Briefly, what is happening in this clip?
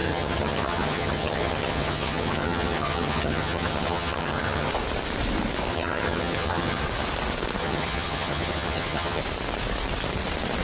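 Steady rain falling, with many small drops ticking on a surface.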